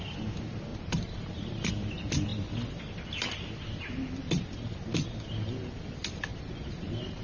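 Seven sharp knocks at uneven intervals, over faint bird chirps.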